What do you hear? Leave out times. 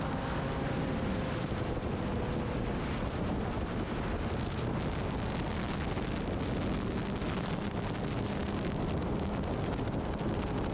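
Kawasaki Ninja ZX-10R's inline-four engine running at road speed, its pitch climbing slowly and dropping back several times, under steady wind rush over the microphone.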